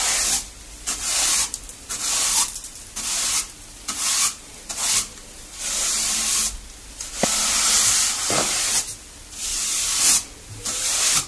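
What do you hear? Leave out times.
Wide natural-bristle paint brush sweeping dust and grit across a wooden stair tread.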